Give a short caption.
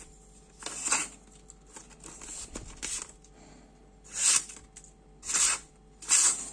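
Stainless-steel SOG Aegis FL folding knife blade slicing through a sheet of paper to test its sharpness.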